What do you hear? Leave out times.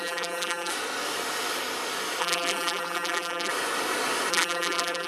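Hand-held gas torch flame hissing in three spells, heating a gun barrel and tenon so the soft solder flows into the joint, with quieter pauses between while wire solder is fed in.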